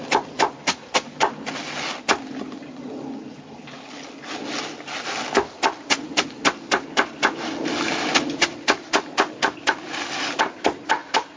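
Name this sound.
knife chopping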